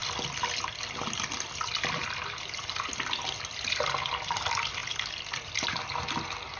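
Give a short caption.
Tap water running steadily into a sink of soapy water, with small splashes as hands rinse small plastic tubes in the suds.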